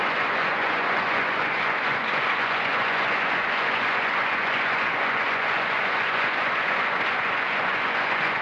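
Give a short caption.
Studio audience applauding in one even, unbroken round of clapping.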